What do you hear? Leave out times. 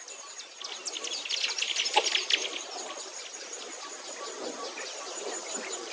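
Outdoor birdsong.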